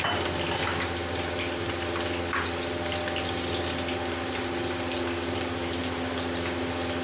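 Breadcrumb-coated bread rolls deep-frying in hot oil in a wok: a steady bubbling sizzle with a few sharp pops, the loudest just after the start and about two and a half seconds in.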